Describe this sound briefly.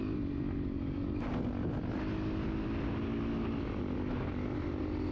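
Single-cylinder trail motorcycle engine running steadily under way, its pitch rising and falling gently with the throttle, with a few brief knocks.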